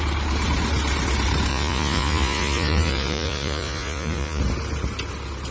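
Zetor tractor's diesel engine running steadily as it pulls a potato hiller through the rows, the engine working under load.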